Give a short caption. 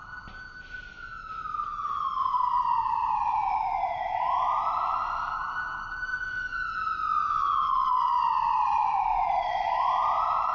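Emergency-vehicle siren wailing. Each cycle rises quickly.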